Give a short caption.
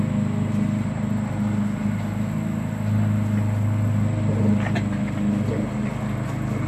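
Two puppies play-wrestling in grass, heard only as faint scuffles and a few brief small sounds over a steady low machine hum.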